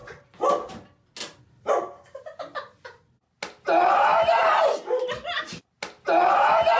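A man and a woman laughing in bursts, then two loud, long shrieking laughs, about three and a half and six seconds in, as a pie is smashed into the man's face.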